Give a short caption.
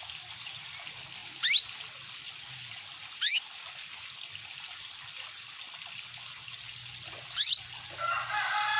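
Female canary calling.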